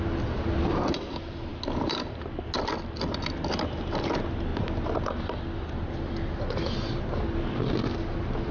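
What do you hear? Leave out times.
A person eating cereal from a plastic tub: an irregular run of crunches, chews and small plastic clicks, over a steady low hum.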